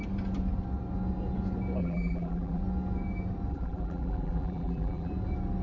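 JCB Fastrac tractor engine running steadily under way, heard from inside the cab as a constant low drone with a steady hum.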